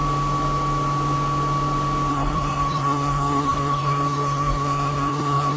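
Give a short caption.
Steady room tone: a low electrical hum with a thin, constant high tone above it, and no other sounds.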